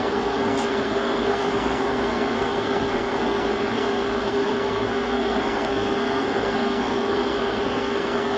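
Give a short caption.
Steady hiss with a constant low hum tone underneath, even in level throughout: background noise from the live stream's open microphone.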